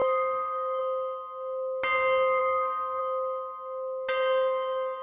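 Big Ben hour bell striking three times, about two and a quarter seconds apart. Each stroke rings on with a slowly wavering hum that is still sounding when the next one lands.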